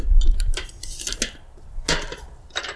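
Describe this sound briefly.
Plastic MC4 solar connector parts clicking and rattling as they are handled and checked by hand.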